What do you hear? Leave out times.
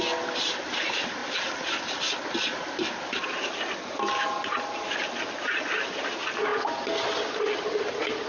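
Metal spatula scraping and knocking against a dry steel wok in irregular strokes, stirring sugar as it melts into caramel, with the wok ringing briefly now and then. It opens with the soft hiss of granulated sugar pouring into the pan.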